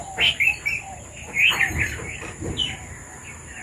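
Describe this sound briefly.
Red-vented bulbuls calling in short, bright chirping phrases that come in several separate bursts.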